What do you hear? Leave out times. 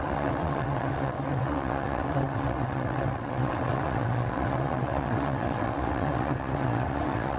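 T 334.0 diesel shunting locomotive's engine running steadily as the locomotive moves slowly past.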